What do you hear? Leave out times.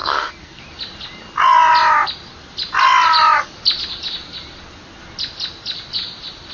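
Crows cawing in bursts of harsh calls, several in quick succession, with quieter runs of short clicking sounds between the bursts.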